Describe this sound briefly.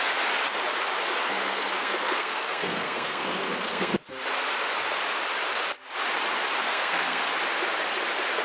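Heavy rain falling steadily, a dense even hiss.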